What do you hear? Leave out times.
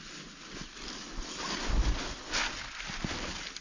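Down sleeping bag and nylon tent fabric rustling and swishing as the bag is spread out and smoothed over an inflatable sleeping pad.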